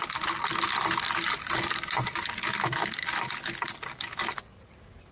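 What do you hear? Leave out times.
Close-miked handling sounds. First come scattered sharp clicks and knocks.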